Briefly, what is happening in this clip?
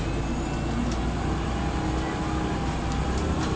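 Scania OmniLink CL94UB city bus on the move: the engine runs steadily with a whine that rises and falls as the bus speeds up and slows.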